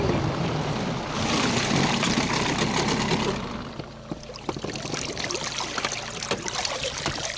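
Water washing and splashing along an inflatable boat's hull as it comes in to the bank. From about three and a half seconds in it gives way to quieter trickling and dripping with scattered light knocks, as the outboard motor's lower unit is tilted up out of the water and drains.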